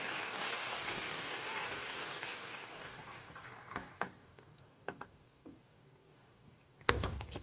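Crowd applause after a won point, fading away over about three seconds. Then a few sharp clicks of a table tennis ball, and a loud knock near the end.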